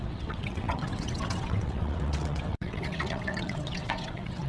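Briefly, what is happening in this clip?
Hands swishing and rubbing clam meat in a metal basin of water, with small irregular splashes and drips.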